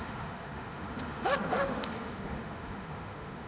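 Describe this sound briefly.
Short animal calls, each rising and falling in pitch.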